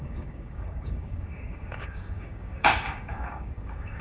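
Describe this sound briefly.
Bird calls.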